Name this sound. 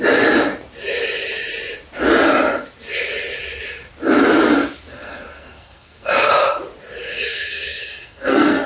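breathing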